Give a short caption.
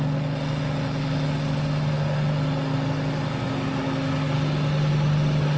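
A farm-stock pulling tractor's diesel engine running at a steady, even pitch under heavy load as it drags a weight-transfer sled down the track.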